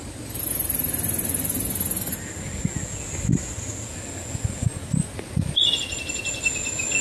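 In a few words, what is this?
bird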